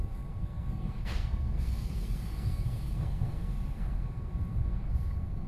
New Taipei City, Taiwan - On the train